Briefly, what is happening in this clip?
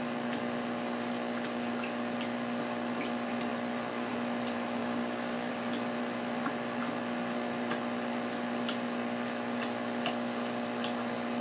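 A steady electrical hum made of several constant pitched tones, with faint scattered ticks.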